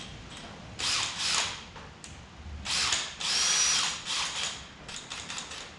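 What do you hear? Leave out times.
Bits being changed in a cordless drill: runs of ratcheting clicks from the keyless chuck being opened and tightened, with several short bursts of the drill running.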